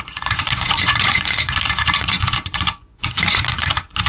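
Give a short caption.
Custom 60% mechanical keyboard with Kailh Burnt Orange switches and double-shot ABS SA keycaps being typed on.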